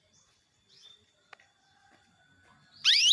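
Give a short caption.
Female canary calling.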